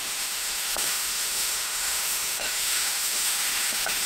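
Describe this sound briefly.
Tomato and vegetable sauce sizzling in a frying pan as a spatula stirs in tomato paste.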